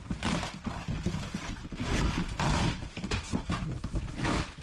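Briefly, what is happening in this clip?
Unboxing: cardboard and packing material rustling and scraping, with frequent thunks and knocks as heavy metal stand parts are lifted out and set down.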